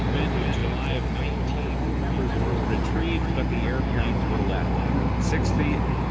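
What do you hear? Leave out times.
Steady low drone of a P-38 Lightning's twin Allison V-12 engines as the plane flies past overhead, with indistinct voices over it.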